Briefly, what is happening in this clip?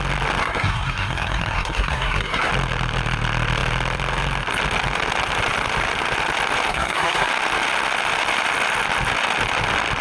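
Go-kart powered by a 10 hp snowblower engine, a single-cylinder four-stroke, running while driving, its pitch rising and falling as the throttle changes.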